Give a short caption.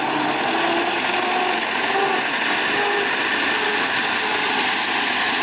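1923 Dodge Touring's four-cylinder L-head engine running at low speed as the open car drives slowly past and toward the camera, mixed with a steady rushing noise.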